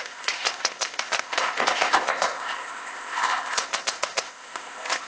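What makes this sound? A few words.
paintball marker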